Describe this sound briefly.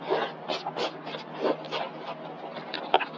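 Slurping and wet mouth sounds of eating a chili-oil wonton with chopsticks.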